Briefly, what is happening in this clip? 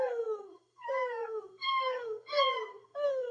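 A man and a beagle puppy howling together.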